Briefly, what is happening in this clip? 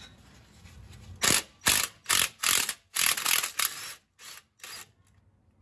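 Cordless impact wrench driving a wobble socket in a series of short trigger bursts, backing out the 15 mm bolts on the front driveshaft's axle-end flange.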